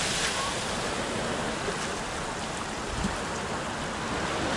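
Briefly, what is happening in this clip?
Small sea waves washing up the sand and breaking among shoreline rocks.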